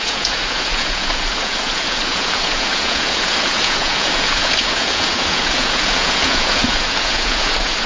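Steady rush of flowing water from a stream or river running close by.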